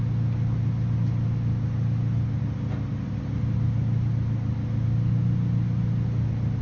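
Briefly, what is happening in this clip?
Car engine idling steadily: an even, low hum with no change in speed.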